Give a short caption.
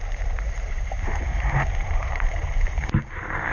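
Underwater churning of shallow surf among rocks, heard muffled through a waterproof camera housing: a low rumble that swells and ebbs in surges, with gurgling bubbles and scattered clicks.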